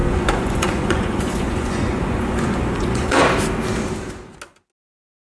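Polycarbonate diffuser being pressed into an aluminium LED profile, with a few light clicks and one loud snap about three seconds in, over a steady low hum. The sound fades out to silence about four and a half seconds in.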